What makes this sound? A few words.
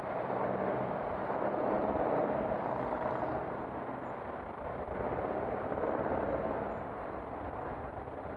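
wind noise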